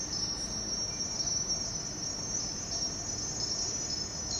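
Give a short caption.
Steady, high-pitched shimmering chirr that runs without a break.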